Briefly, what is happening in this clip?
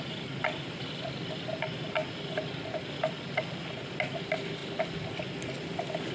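Water buffalo grazing up close: irregular crisp clicks and snaps of grass being torn and chewed.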